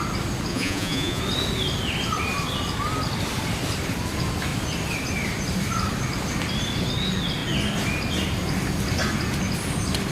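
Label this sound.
bird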